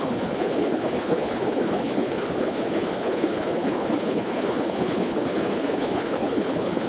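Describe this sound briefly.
Mountain river rushing over boulders in a small white-water cascade: loud, steady water noise.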